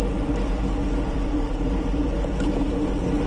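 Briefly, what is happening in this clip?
Steady wind rushing over the microphone of a camera mounted on a road bike at speed, mixed with the rumble and hum of the tyres on asphalt.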